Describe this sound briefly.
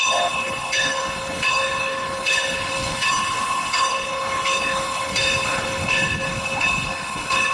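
Steam locomotive No. 475 working, with steam hissing and a steady high whine.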